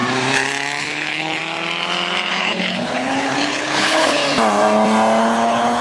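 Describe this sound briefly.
Rally car engine accelerating hard past, its pitch climbing steadily.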